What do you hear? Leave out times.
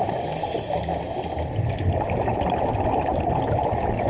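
Scuba diver breathing through a Beuchat regulator underwater: exhaled air bubbling and gurgling, muffled.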